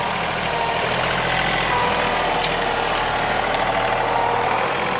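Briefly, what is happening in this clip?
John Deere 2038R compact tractor's diesel engine running, with a wavering whine that rises and falls in pitch.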